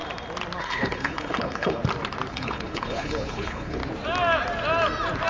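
Pitch-side sound of a football match on artificial turf. A steady whistle tone ends just as it begins, followed by scattered knocks and scuffs of running feet, with one sharp knock in the middle. Near the end a high voice calls out repeatedly.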